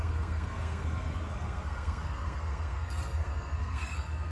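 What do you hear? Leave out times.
Union Pacific diesel locomotives running as they move along the yard tracks: a loud, steady low rumble.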